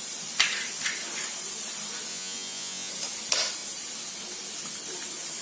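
Egg curry simmering in a steel kadai with a steady sizzle, as raw eggs are cracked into it. Two sharp taps of the eggshells being cracked come about half a second in and again about three and a half seconds in.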